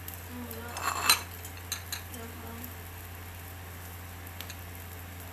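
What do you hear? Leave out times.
Beef satay skewers grilling over charcoal, with a faint, steady crackle and small ticks.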